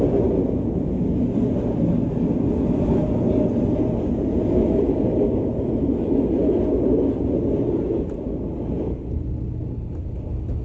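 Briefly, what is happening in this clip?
Running noise of an electric commuter train heard from inside the carriage: a steady rumble of wheels on rail with a low hum underneath.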